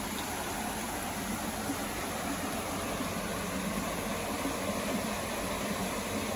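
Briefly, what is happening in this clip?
Distant road traffic: a steady, even hiss with a faint low hum.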